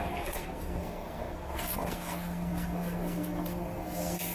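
Wet street ambience: a steady low mechanical hum under a hiss, with scattered light clicks and taps and one sharper click about one and a half seconds in. The hiss falls away shortly before the end.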